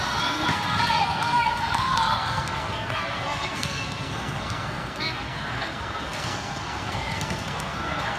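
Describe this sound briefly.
Volleyball being struck back and forth on an indoor court, the hits heard as short thuds among the overlapping shouts and chatter of players and spectators in the hall.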